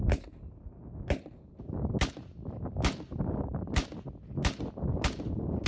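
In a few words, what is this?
rifle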